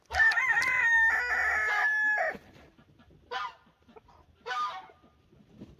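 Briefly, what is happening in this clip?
Muscovy duck pecking and nibbling at a rubber Croc clog, heard as scattered sharp clicks, while poultry give repeated short honking calls.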